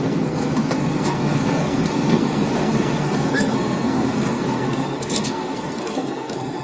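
Heavy construction-machine diesel engine running at a steady speed, with a few light clicks and rattles over it.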